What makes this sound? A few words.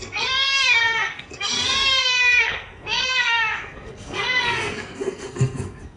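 cat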